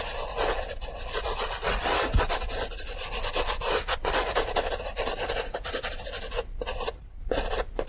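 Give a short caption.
Graphite pencil scratching and shading on paper, a steady scratchy hiss broken by a few brief pauses.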